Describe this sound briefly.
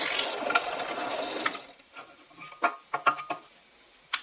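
Drill press running with a Forstner bit boring into a hardwood block: a steady motor hum with cutting noise.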